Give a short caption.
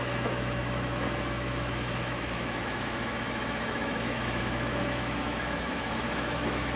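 Large hydraulic demolition excavator running.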